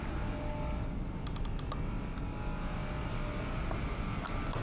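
Small metal-on-metal clicks of a thin crescent wrench being worked onto a tightly fitting nut on a 1920s Monroe mechanical calculator. There is a quick run of light ticks about one and a half seconds in and two sharper clicks near the end.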